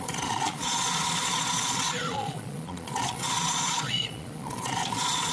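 Rotary telephone dial being wound round and let go three times in a row. Each time its spring-driven return whirs and ratchets as it clicks out the dial pulses.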